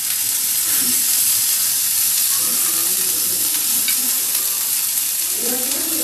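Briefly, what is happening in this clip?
A steady hiss, like sizzling or running water, heard under faint background voices.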